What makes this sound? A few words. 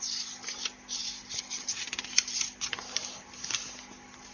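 paper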